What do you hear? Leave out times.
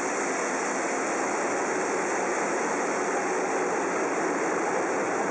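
Ship's engine room at sea: running engines and pumps making a loud, steady, unchanging roar, with a faint steady whine mixed in.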